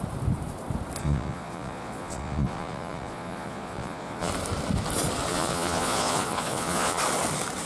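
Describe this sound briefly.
Wind gusting on the microphone in swells.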